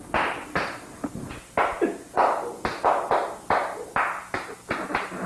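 A rapid, uneven series of sharp slaps and thumps, about two or three a second: hands slapping against hands and bodies in a scuffle between two people.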